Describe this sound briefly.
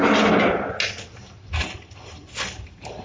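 Copper refrigerant pipe being flared with a hand flaring tool: a long run of irregular metallic clicks and taps as the pipe is clamped in the flaring bar and the cone's screw handle is turned.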